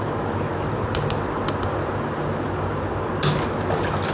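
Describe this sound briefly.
Small plastic toy pieces, a toy basket and toy fruit, clicking and tapping lightly as they are handled and set down.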